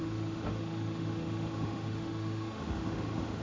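Twin 250 hp outboard engines idling with a steady, even hum, with a couple of faint clicks.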